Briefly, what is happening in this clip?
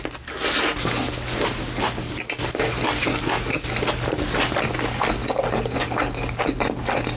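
Close-miked eating: continuous wet chewing, biting and crunching of a burger and crispy fried food.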